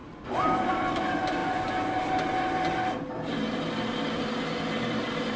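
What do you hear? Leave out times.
Vinyl cutting plotter cutting a pattern in window tint film.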